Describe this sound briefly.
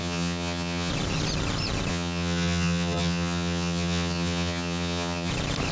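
Inflatable kayak paddling on a calm river: water trickling and splashing off the paddle blades.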